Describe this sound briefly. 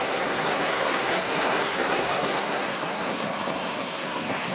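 Water gushing steadily through a breach raked open in a peat beaver dam as the pond behind it drains.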